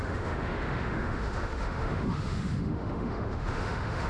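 Wind rushing and buffeting over an action-camera microphone while a mountain bike is ridden at speed, a steady rough rumble heaviest in the bass.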